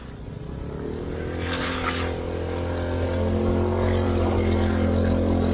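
Small automatic motor scooter's engine running at a steady pitch as it rides through a shallow river crossing, growing louder as it comes closer, with water splashing around its wheels.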